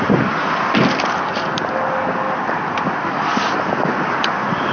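A single sharp thump from the car's body about half a second in, over steady outdoor background noise, with a few faint clicks after it.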